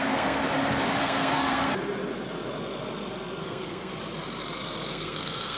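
Radio-controlled scale models running: the Liebherr crawler dozer model with a steady hum over a noisy whirr, then, changing abruptly about one and a half seconds in, a quieter engine-like running sound from the Steiger Panther four-wheel-drive tractor model driving over soil.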